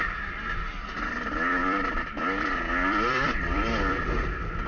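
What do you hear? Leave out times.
Yamaha YZ250 two-stroke motocross engine heard from on the bike as it is ridden.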